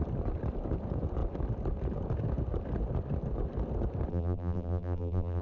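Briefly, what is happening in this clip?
Motorised LEGO BR 01 steam locomotive model running on plastic LEGO track, heard up close from on board: a steady rumble of the electric train motor with a dense rattle of plastic wheels over the track.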